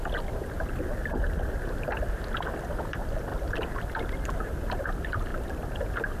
Galatas, Crete, underwater
hydrophone in the bay
Galatas, Greece, 2 May 2019